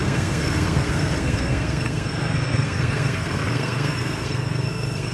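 A small engine running steadily: a low rumble, with a faint steady high tone above it.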